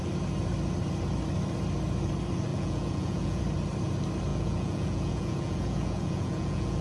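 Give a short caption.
Boat engine idling steadily, a low, even running sound with a fast throb underneath.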